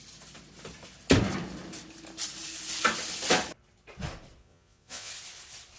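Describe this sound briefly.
Kitchen handling noises.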